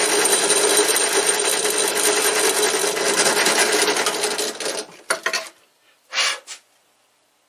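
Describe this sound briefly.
Benchtop drill press running with a grinding stone in its chuck, fed down onto the muzzle of an air gun barrel to face and crown it.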